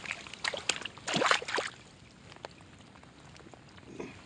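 A big crappie thrashing and splashing in shallow water at the bank's edge as it is landed: a few quick splashes and slaps in the first two seconds, then only faint water sounds.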